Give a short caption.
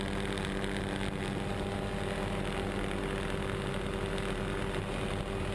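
Helicopter in flight, heard from aboard: a steady engine and rotor drone with several held tones.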